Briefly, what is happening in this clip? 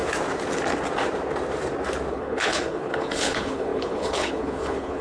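Steady background hum with about five short, soft rustles and clicks of handling.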